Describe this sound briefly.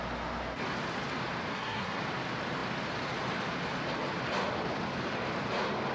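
Steady hum of engines and machinery from parked trucks and a moored car ferry.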